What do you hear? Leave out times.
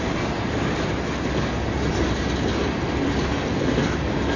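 Freight cars rolling past with a steady rumble and clatter of wheels on rail. A locomotive horn sounds two long blasts over it.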